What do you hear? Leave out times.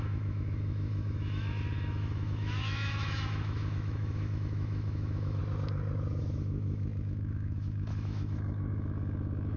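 Snowmobile engine running at a steady, loud, even pitch throughout.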